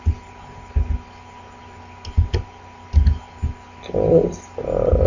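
A handful of slow, separate key presses on a computer keyboard, each a short click with a dull thud. Near the end comes a louder, drawn-out low hum.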